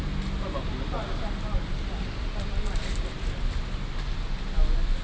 Zhuzhong Rd., Zhudong Township - In the corner
In the corner of the road, In front of the convenience store, Traffic sound
Zhudong Township, Hsinchu County, Taiwan